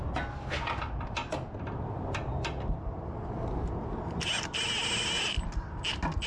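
Metal clinks of sockets and extensions being fitted, then about four and a half seconds in a Milwaukee cordless impact wrench runs briefly, about a second, driving home the steering shaft bolt at the rack and pinion, followed by a few sharp knocks.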